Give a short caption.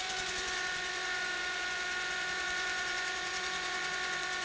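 Router motor on a shop-made lathe duplicator spinning up with a rising whine that settles into a steady high whine at full speed.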